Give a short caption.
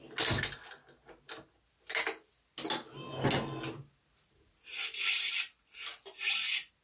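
Badminton racket being strung with BG80 string.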